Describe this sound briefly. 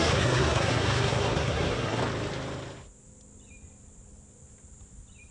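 An off-road vehicle's engine running as its knobby tyre churns through a flooded trail, water splashing loudly.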